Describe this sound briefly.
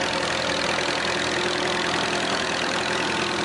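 Vintage tractor engine running steadily while ploughing.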